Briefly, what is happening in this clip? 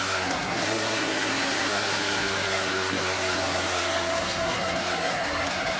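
RPS Hawk 250's single-cylinder four-stroke engine running under way through a de-catted CRF230 exhaust, picked up by a handlebar-mounted camera.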